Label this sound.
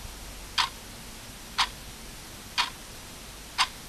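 clock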